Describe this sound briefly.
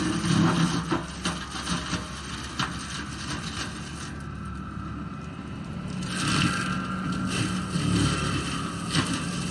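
New Holland skid steer's engine running under load as its forestry mulching head grinds through olive brush and small trees, with repeated cracks and snaps of wood being shredded.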